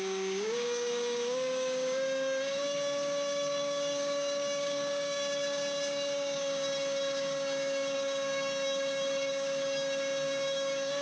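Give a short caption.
LDpower 2305 2600KV brushless motor spinning a DAL 5040 V3 five-inch propeller on a thrust stand: a loud whine that starts abruptly.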